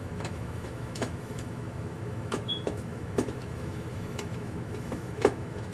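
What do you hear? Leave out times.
Scattered light clicks and taps of a small screwdriver and plastic parts as a laptop keyboard is worked loose, over a steady low hum.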